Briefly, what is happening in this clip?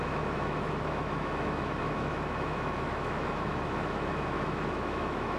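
KiHa 200 series diesel railcar idling while standing at a platform, heard from inside the car: a steady low engine hum with a steady higher tone over it.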